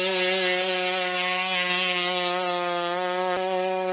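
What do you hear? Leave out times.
Boston Dynamics WildCat quadruped robot's onboard engine running at a steady high speed.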